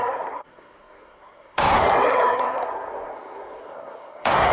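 Springfield XD semi-automatic pistol fired twice, about two and a half seconds apart, each shot followed by a long echo that fades over about two seconds. It opens on the fading echo of an earlier shot.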